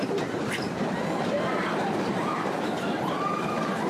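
Big Thunder Mountain Railroad mine-train roller coaster running along its track: a loud, steady rattle and rumble of the cars, with a high squeal rising and falling in the second half.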